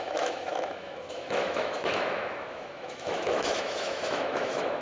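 Paintball markers firing in scattered sharp pops, a few at a time at irregular intervals, over a steady background noise.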